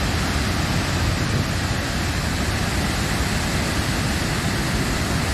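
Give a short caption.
Van der Kloof Dam's spillway releasing floodwater near peak flow, the jets plunging into the gorge below: a steady, loud rush of falling water.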